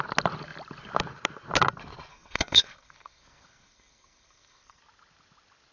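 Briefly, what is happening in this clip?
Rustling and crackling of someone pushing through low brush close to the microphone, with many sharp snaps.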